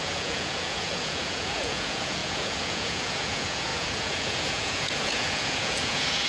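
Ty42 steam locomotive drifting slowly into a station, giving a steady hiss of steam that grows louder near the end as the engine draws close.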